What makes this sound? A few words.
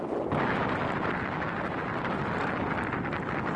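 wind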